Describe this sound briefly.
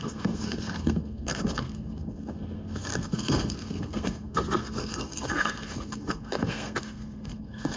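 Scissors cutting and ripping through packing tape on a cardboard box, with cardboard flaps scraping and plastic wrap crinkling as a roll of packaging tape is unwrapped.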